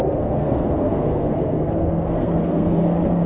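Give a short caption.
A steady low motor drone over a rumbling, noisy background.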